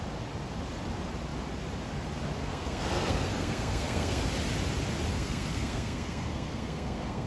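Big ocean surf: large waves breaking and whitewater rushing in over a rocky shore, a continuous roar. It swells into a louder crash about three seconds in and eases off after about six seconds.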